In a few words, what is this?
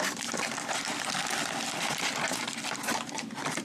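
card packs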